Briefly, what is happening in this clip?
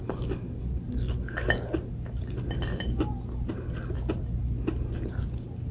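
Close-miked chewing of crunchy breaded shrimp: a quiet, continuous run of small crunches and wet mouth clicks.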